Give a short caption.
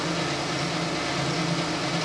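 CNC-converted RF-45-clone (ZX45) milling machine running a program, its stepper motors driving the table along the X and Y axes with a steady multi-tone hum.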